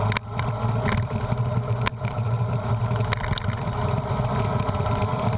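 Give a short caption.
Honda CBR929RR's inline-four engine running steadily at low revs while the bike rolls at low speed. The pitch rises and falls a little, and a few short sharp clicks come through.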